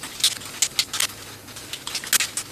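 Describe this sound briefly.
Swiss Army knife blade whittling a wooden branch into a round handle.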